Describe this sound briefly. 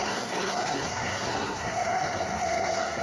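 LEGO toy train running past on plastic track.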